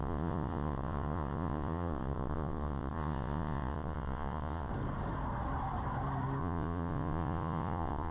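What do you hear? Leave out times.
Locost race car's engine running hard at racing speed, heard from the open cockpit with wind noise.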